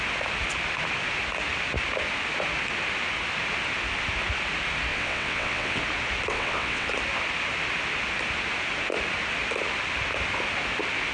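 Slime being pressed and stretched by hand on a stone countertop: scattered soft clicks and small pops, over a steady hiss.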